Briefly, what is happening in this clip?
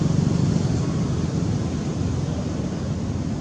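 A motor vehicle passing.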